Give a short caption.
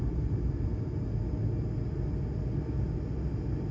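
Jet airliner engines heard from inside the passenger cabin during the takeoff climb: a loud, steady low rumble with faint, steady whining tones above it.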